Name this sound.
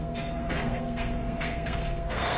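breath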